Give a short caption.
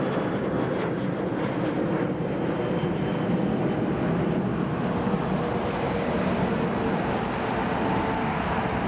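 Rolls-Royce RB211 turbofans of a Boeing 757-300 running loudly during its landing roll just after touchdown.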